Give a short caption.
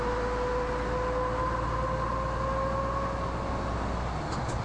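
Heavy truck's diesel engine running under way with tyre and road noise, its low note shifting in pitch a few times.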